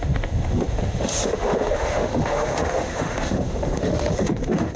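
Wind rumbling on the microphone out on a fishing kayak, with scattered small clicks and knocks.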